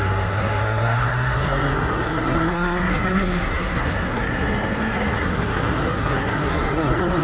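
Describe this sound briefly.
Two-stroke 125cc Rotax Max Junior kart engine at racing speed, its revs climbing in long rising sweeps and dropping sharply off the throttle several times, over steady wind and track noise.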